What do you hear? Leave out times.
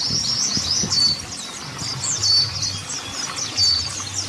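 Mountain white-eye (pleci montanus) singing.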